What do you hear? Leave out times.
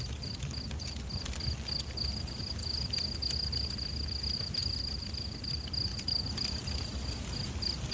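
Night insect chorus.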